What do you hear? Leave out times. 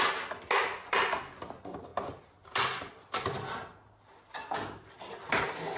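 Irregular sharp knocks, clicks and scraping as plastic front-end trim and its retaining clips are pried and pulled loose from an old Ford truck.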